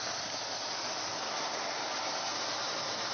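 Pork shoulder steak sizzling in hot fat in a frying pan: a steady hiss that swells slightly about halfway through.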